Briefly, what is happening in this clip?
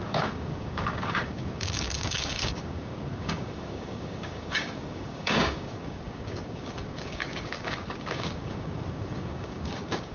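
Rubber eraser rubbed in short, scratchy strokes across charcoal and chalk on paper.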